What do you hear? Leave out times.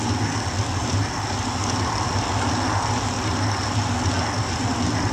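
Steady wind rumble on the microphone of an action camera mounted on a road bike moving at about 20 km/h, mixed with the rolling noise of tyres on asphalt.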